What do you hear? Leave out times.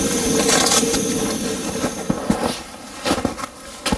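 Nylon stuff sack and sleeping bag rustling and scraping as they are unpacked and spread out, with several louder bursts of handling noise.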